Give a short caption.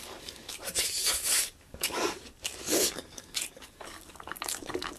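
A person eating spicy instant noodles by hand, slurping strands into the mouth and chewing. The noises come in an irregular run, with a few louder, longer slurps between the quicker chewing sounds.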